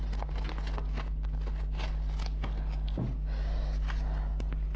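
Scissors snipping through a plastic food package, with crinkling and rustling of the plastic as it is pulled open, in many small sharp clicks. A steady low electrical hum runs underneath.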